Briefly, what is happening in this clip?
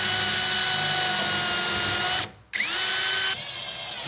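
A run of short cuts between woodworking power tools: a sliding miter saw spinning and cutting a pine block, a random orbital sander running on a board, and short bursts of a cordless driver sinking screws into pine. Each tool stops abruptly at a cut.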